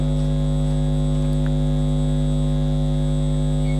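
Steady electrical mains hum: a low, even buzz with a ladder of steady overtones above it, unchanging throughout.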